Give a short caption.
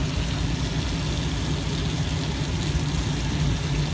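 Organic Transit ELF velomobile riding on a wet road in rain, heard from inside its canopy: steady hiss of tyres on the wet surface and rain on the shell over a low drone.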